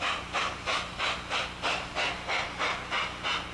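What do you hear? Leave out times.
Chesapeake and Ohio 614, a 4-8-4 steam locomotive, working under steam.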